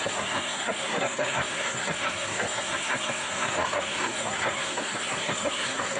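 Chenda melam: massed chenda drums beaten with sticks, with ilathalam hand cymbals clashing, in a loud, unbroken wall of rapid strokes.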